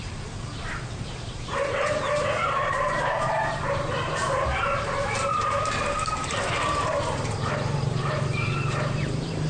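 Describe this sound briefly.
Chickens clucking in a yard.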